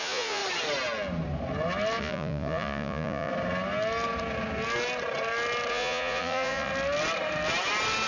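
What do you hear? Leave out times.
Sport motorcycle engine revved up and down several times with sharp cracks.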